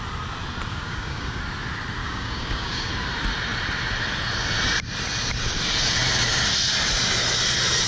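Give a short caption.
Jet airliners on final approach passing low overhead: steady jet engine noise with a high whine that slides down in pitch as a plane goes by.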